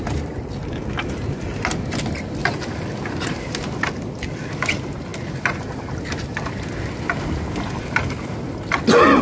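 Sinking fishing net being hauled by hand into a small boat: scattered drips and small knocks over a steady wash of background noise, with one loud sudden noise about nine seconds in.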